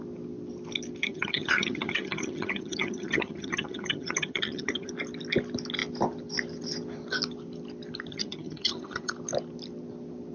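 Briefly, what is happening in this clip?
Shiba Inu chewing and crunching food in quick, wet bites. It goes in two long spells.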